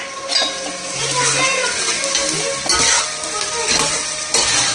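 Sliced onions and green chillies sizzling in hot oil in an aluminium pot while a metal spoon stirs them, the spoon clicking and scraping against the pot now and then. A loud burst of sizzling comes right at the start.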